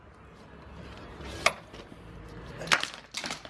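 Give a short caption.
A handful of sharp metallic clanks and clicks from parts being handled in an engine bay while AC lines are pulled out.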